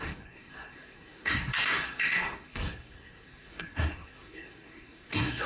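A child's feet thumping down on a hard floor while jumping, in several irregular thuds and knocks, loudest about one and a half seconds in.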